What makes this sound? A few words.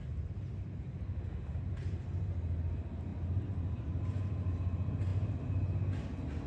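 vehicle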